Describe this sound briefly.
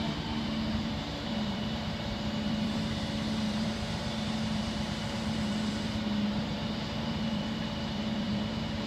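Crane engine running steadily under load, a low droning hum, as the suspended pump column is lowered into place.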